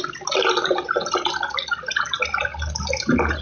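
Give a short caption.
Small spillway waterfall pouring a thin sheet of water into a koi pond, a continuous irregular splashing and trickling.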